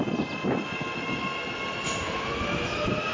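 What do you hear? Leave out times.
Electric suburban train passing close by, a whine rising in pitch as it picks up speed over a growing rumble. Its wheels click repeatedly over rail joints.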